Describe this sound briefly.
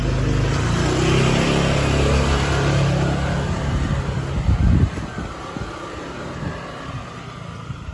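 Motor scooter engines in a narrow alley.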